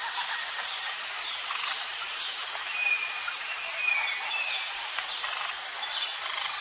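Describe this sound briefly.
Several songbirds singing over a steady, high-pitched insect chirring.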